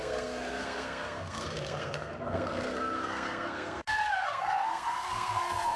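Drifting car sliding with its engine running hard and tyres squealing. The sound drops out for an instant about three and a half seconds in, after which a loud, wavering tyre squeal stands out.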